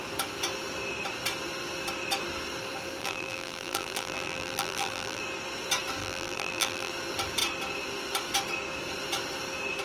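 Welding electrode tip tapping and scraping on a galvanized steel square tube: sharp, irregular metallic clicks, two or three a second, over a steady hum.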